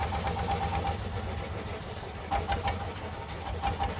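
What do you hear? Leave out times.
Fishing boat's engine running steadily with a fast, even beat.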